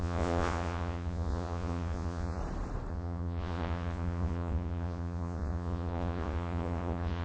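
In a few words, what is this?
water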